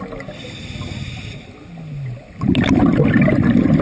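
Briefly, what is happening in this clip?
Scuba diver breathing through a sidemount open-circuit regulator underwater.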